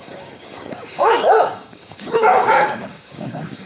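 A dog barking in two short bursts, about a second apart, near the middle.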